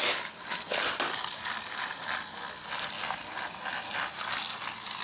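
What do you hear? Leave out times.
Battery-powered TrackMaster Thomas toy engine running along plastic track: a steady rattling, clicking whir of its small motor and gears and its wheels on the track.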